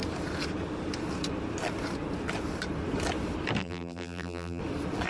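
Steady low rumble of a running car heard from inside the cabin, with scattered light ticks and a dull thump a little past the middle.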